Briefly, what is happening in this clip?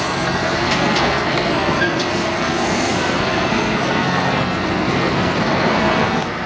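Tractor-trailer semi trucks driving by one after another, their diesel engines running along with tyre and road noise. The sound changes abruptly a few times as one truck gives way to the next.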